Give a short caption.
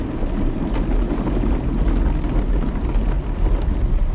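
Trek Domane AL road bike rolling over wooden boardwalk planks, its tyre noise mixed with wind rushing over the microphone in a steady low rumble. A thin, steady high tone runs over it throughout.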